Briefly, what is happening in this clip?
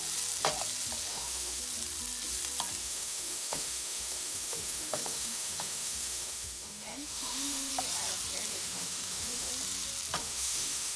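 Diced onions and bell peppers sizzling in oil in a white-coated frying pan, stirred with a spatula that scrapes and taps the pan in scattered sharp ticks.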